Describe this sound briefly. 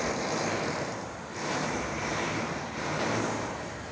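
A motor vehicle passing by.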